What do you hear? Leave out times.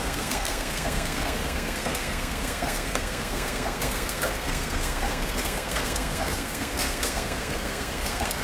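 Heavy rain falling steadily: a dense, even hiss with many individual drops ticking on a hard surface.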